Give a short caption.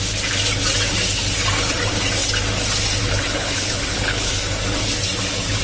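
Tap water running steadily into a steel bowl of goat tripe in a stainless-steel sink, as hands rub and rinse the pieces under the stream, with a few small knocks and splashes.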